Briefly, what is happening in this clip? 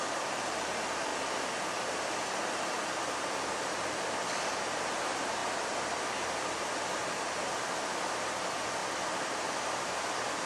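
Class 144 Pacer diesel multiple unit standing at the platform with its engines idling, a steady rumble and hiss.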